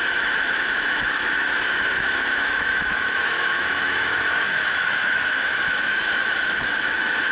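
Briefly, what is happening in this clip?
Go-kart running laps at race pace: a steady high whine over continuous engine noise.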